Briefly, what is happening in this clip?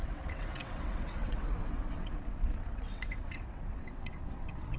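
Road traffic.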